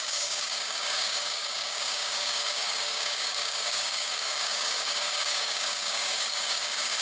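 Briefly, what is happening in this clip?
Horizontal milling machine running steadily, its arbor-mounted cutter milling a keyway in a shaft.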